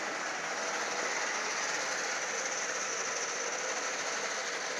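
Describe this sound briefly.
Steady machining noise from a milling machine whose end mill is slowly cutting a slot in a thick steel bushing, with a lathe running alongside.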